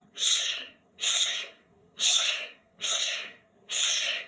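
White kitten meowing five times, about one call a second, each call rising and then falling in pitch. This is the repeated crying of a kitten not yet settled in its new home.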